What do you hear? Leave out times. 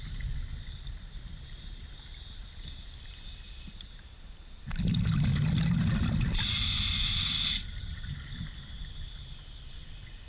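Scuba diver breathing underwater through an open-circuit regulator: four breaths, each a burst of exhaled bubbles bubbling and gurgling with a short hiss from the regulator.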